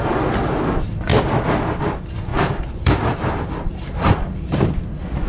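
Damp cassava flour rustling and swishing as it is swirled and tossed in a round woven-bamboo tray to roll it into tiwul granules, with softer strokes coming every half second or so. Two sharp knocks, about a second in and about two and a half seconds in, are the loudest sounds.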